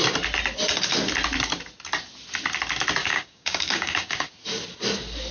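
Typing on a computer keyboard: quick runs of keystroke clicks with brief pauses between them.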